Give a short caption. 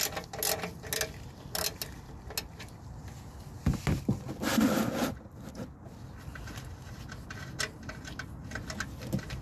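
Ratchet wrench clicking as the 17 mm drain bolt on an oil pan is backed out.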